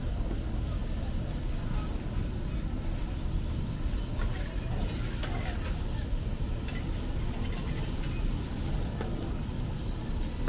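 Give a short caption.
Meat sizzling on a steel teppanyaki griddle.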